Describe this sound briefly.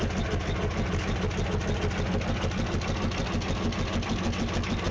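1917 Townsend 10-20 tractor's engine running steadily, with an even, regular beat of firing pulses.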